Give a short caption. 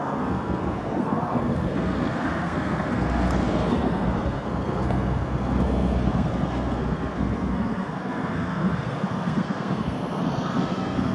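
Small diesel shunting locomotive running with a steady low engine note as it hauls container wagons slowly along, mixed with road traffic noise.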